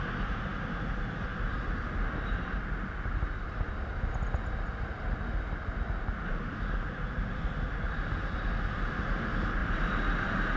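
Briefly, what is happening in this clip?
Steady wind rush on a helmet-mounted action camera's microphone during a tandem paraglider flight.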